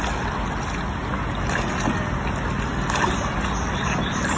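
Steady low rumble of wind on the microphone over open water.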